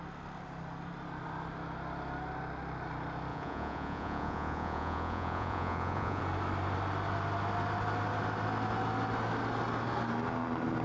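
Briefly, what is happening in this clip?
Motorcycle engine heard from the rider's seat over wind rush.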